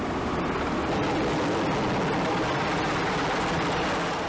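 Fire trucks' engines running steadily, a constant even noise that eases slightly near the end.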